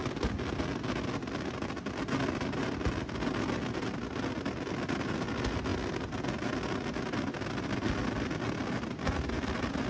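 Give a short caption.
Daytime fireworks barrage: a dense, unbroken crackling and banging that holds an even level, with no single standout blast.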